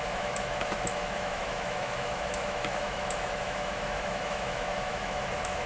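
Steady low hum and hiss, probably the computer recording the walkthrough, with faint sharp clicks of its keyboard or mouse controls in pairs about half a second apart, three times.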